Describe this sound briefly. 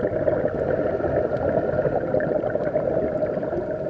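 Scuba diver's regulator breathing underwater, heard through the camera's waterproof housing.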